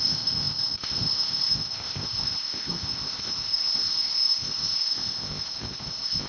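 High-speed automatic face mask making machine (inner ear-loop type) running: a steady high whine over continuous machine noise, with a low pulse repeating through it.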